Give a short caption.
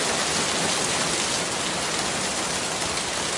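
Steady rain, an even hiss that swells gently in level now and then.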